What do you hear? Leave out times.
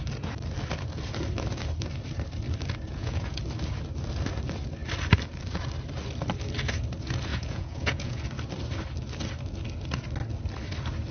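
Gritty charcoal powder and granules being crumbled between fingers and sprinkled back onto a heap: a continuous dense crunching and fine crackling.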